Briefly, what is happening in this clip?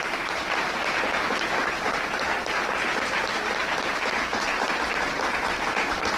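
Audience applauding.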